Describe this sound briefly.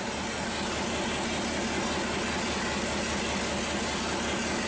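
Freshly overhauled Mercedes-Benz OM442 LA turbocharged V8 diesel engine running on a test stand after its rebuild.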